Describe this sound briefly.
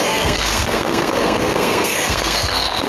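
Fireworks display: a rapid, dense string of bangs and crackling from bursting shells.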